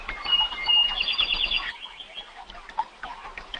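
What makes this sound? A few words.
birds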